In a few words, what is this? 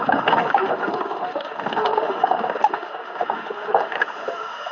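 diver bubbles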